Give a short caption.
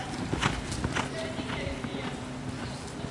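Hoofbeats of a reining horse being worked, a steady run of short knocks.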